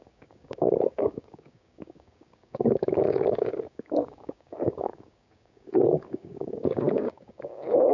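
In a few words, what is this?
stomach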